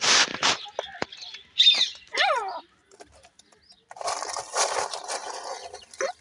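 Grey francolin hen and chicks: a burst of scuffling noise at the start, then two quick downward-sliding calls about two seconds in, followed by a longer stretch of scuffling noise.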